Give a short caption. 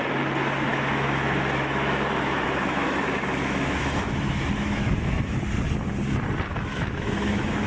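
Rescue helicopter flying close overhead, its rotor and engine running loud and steady.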